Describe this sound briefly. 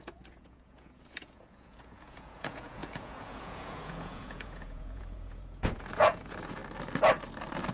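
Bags and a suitcase being handled at an open car boot: scattered clicks, rustling and a jangle.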